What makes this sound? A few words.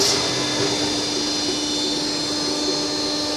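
punch press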